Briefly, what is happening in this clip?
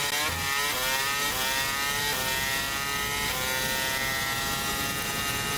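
Onboard sound of a Ferrari Formula 1 car's turbocharged V6 hybrid engine at racing speed, its pitch climbing in steps through quick upshifts.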